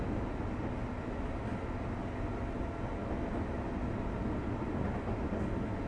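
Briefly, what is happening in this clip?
JR Hokkaido 733 series 3000 subseries electric train running at speed between stations, heard from aboard motor car MoHa 733-3109: a steady rumble of wheels on rail with faint steady whining tones.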